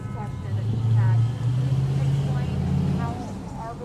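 A motor vehicle's engine rumbling low as it goes by, swelling about a second in and easing off after about three seconds, with faint voices behind it.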